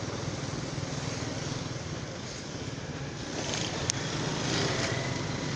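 Small motorcycle's engine running steadily while being ridden, heard from the seat, with a faint hum of street traffic around it; a single sharp click about three and a half seconds in.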